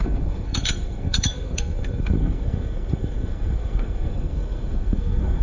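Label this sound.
pot and utensil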